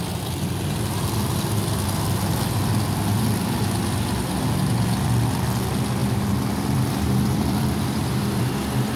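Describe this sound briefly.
Monster truck supercharged V8 engines running and revving.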